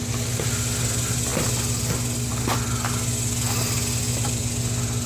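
A few light clicks and rustles from handling a 2002 Dodge Ram 1500 seat's metal frame and wire springs as the worn cover and foam are lifted off, the sharpest about one and a half seconds in. Under them runs a steady low hum and a high hiss.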